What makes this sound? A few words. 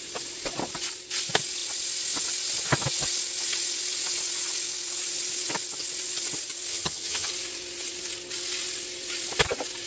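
frying food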